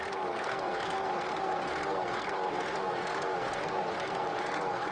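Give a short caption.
Supercharged Cummins diesel engine in an old tractor running steadily, its note wavering slightly up and down.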